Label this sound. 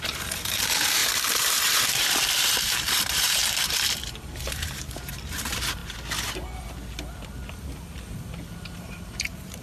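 paper wrapper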